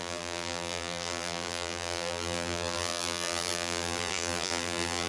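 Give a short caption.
Pot of boiling water hissing and bubbling as raw chicken pieces are lowered in with metal tongs.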